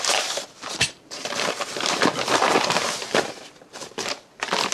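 Yellow padded bubble mailers being handled and opened: irregular crinkling and rustling of the paper-and-bubble envelopes, with one sharp click about a second in.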